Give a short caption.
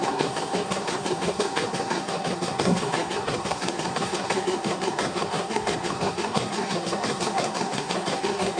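CNY E900 computerized embroidery machine stitching a design.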